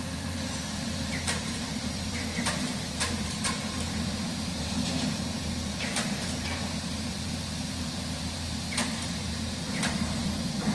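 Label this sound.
factory machinery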